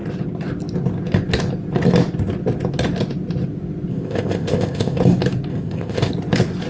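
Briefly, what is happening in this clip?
Light, scattered clicks and taps of small objects handled on a desk, over a low steady room hum.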